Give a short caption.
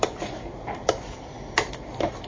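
Long-handled metal spoon stirring chicken curry in a stainless steel stockpot.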